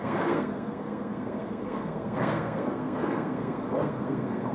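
Jewellery laser welding machine running with a steady mechanical hum while it self-checks and charges after being switched on. A few short, louder bursts break through it, the sharpest about halfway through.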